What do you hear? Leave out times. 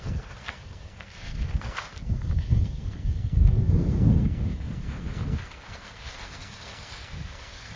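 Wind buffeting the microphone in low gusts.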